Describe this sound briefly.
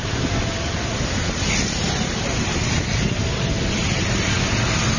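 Motor scooter and motorcycle traffic, engines running close by, under a steady low rumble of road and wind noise from riding along among them.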